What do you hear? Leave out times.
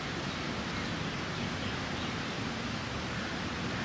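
Steady outdoor background hiss with a few faint, short, distant bird chirps.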